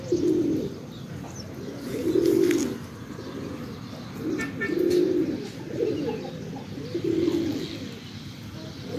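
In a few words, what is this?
pigeon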